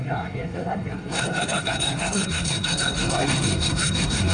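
A flat hand file is drawn back and forth over a metal motorcycle engine crankcase, making a fast run of rasping strokes that starts about a second in.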